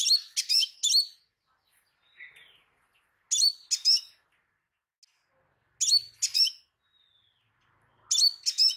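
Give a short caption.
Crimson sunbird calling.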